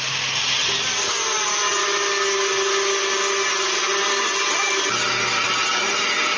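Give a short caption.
Handheld angle grinder with a thin cut-off disc cutting through steel plate: a continuous harsh cutting noise over the motor's whine, which wavers a little in pitch as the disc is pushed along the cut.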